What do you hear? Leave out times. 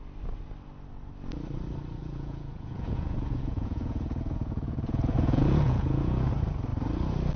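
Dirt bike engine running and revving on a rough, rocky climb, its pitch rising and falling, with knocks and rattles from the bike jolting over rock.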